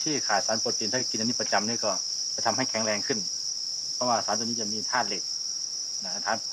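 Steady high-pitched chirping of a dense chorus of farmed crickets, an unbroken shrill trill from many insects at once.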